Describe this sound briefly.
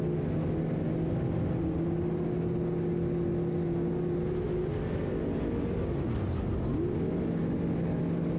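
Street stock race car's V8 engine at racing speed, heard from a camera mounted on the car: it holds a steady high pitch.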